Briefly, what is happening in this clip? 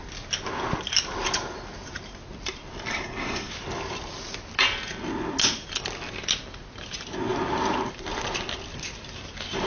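Røde PSA1 boom arm being flexed and handled.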